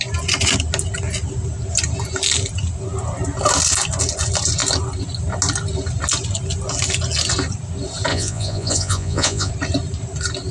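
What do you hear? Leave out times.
Wet chewing and smacking mouth sounds of someone eating pizza, made up of many short clicks over a steady low hum.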